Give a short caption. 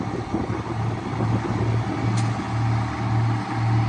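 Irish Rail 2800 class diesel multiple unit idling at the platform: a steady low engine hum.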